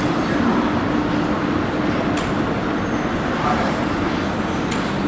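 Steady jet engine noise from an Embraer E190 airliner's twin turbofans as it rolls out on the runway after landing, with a steady low hum, indistinct voices close by and a few light clicks.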